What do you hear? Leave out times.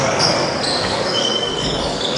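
Volleyball play in a gym: the ball being struck and shoes squeaking on the court floor, over a din of players' and spectators' voices.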